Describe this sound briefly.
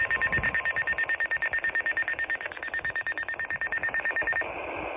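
Red Cross emergency weather radio sounding its alert for a severe thunderstorm warning.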